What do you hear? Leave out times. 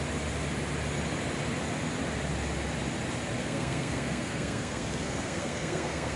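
Steady rushing background noise, with a low rumble that comes and goes.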